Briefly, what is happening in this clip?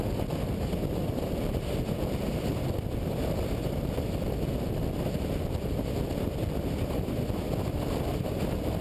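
2003 Mustang SVT Cobra's supercharged V8, with its MAC exhaust, running hard on track under a heavy rush of wind and road noise.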